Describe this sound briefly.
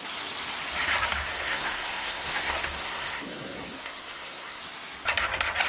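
Pasta and its cooking water sizzling and bubbling in hot garlic olive oil in a frying pan.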